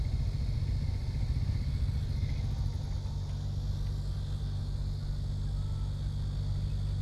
頭城鎮港口里, Yilan County - next to the beach
In the woods next to the beach, Cicadas sound, Sound of the waves, Very hot weather, Traffic Sound